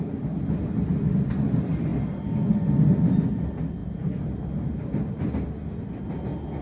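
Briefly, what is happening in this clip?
Running noise of an SMRT Kawasaki C151 metro train, heard from inside the car as it travels on elevated track.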